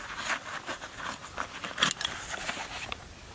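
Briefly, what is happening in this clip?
Small metal clinks and knocks as a camping pot and its lid are handled.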